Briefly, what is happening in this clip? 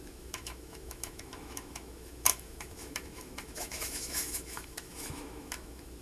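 Small, irregular clicks and light scrapes of laser-cut wooden model parts being handled and snugged into place by hand, over a steady low hum.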